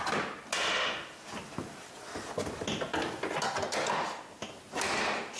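Plastic retaining clips of a Toyota Sequoia front door trim panel snapping loose as a pry tool works around the panel edge. A run of clicks and scrapes with several sharp snaps, the loudest about half a second in and again near the end.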